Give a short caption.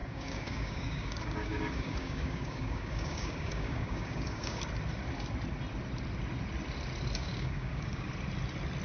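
A steady low rumble, like passing road traffic, with many sharp taps and knocks scattered through it.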